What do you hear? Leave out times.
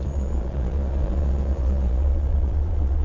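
Semi truck on the road.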